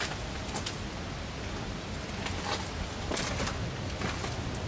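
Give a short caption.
Footsteps on a gritty, debris-strewn floor: a string of short, sharp crunches and clicks at uneven spacing over a steady background hiss.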